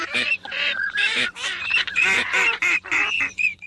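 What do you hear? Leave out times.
Ducks calling in quick, overlapping quacks and honks, a dense nearly continuous chorus broken by a few short pauses.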